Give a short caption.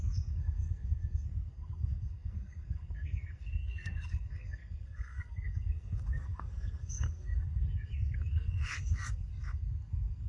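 Birds calling outdoors.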